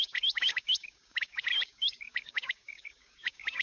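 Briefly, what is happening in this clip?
Common quail calling loudly, male and female calls mixed: rapid, repeated high chirping notes in quick clusters with short pauses. It is a quail-call recording played to lure quail in for hunting.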